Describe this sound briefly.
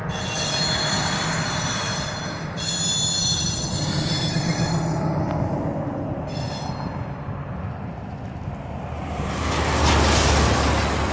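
Union Pacific diesel freight locomotive and train approaching on the tracks, with a steady low engine rumble.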